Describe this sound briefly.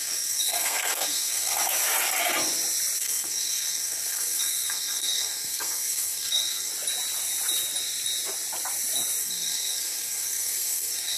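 Handling of a heavy hydraulic ram pump being shifted and lowered into a concrete pit: scattered small knocks.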